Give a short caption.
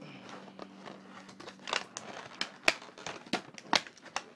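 Tape being peeled by hand off a clear plastic blister package, the plastic crinkling and crackling in irregular sharp snaps.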